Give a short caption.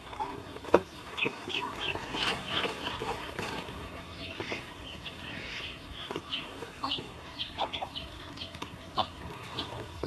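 Ducklings peeping.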